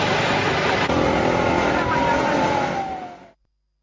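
Road traffic: cars driving past on a road, a steady rush of engines and tyres, with a thin tone falling in pitch near the end. The sound fades out about three and a half seconds in.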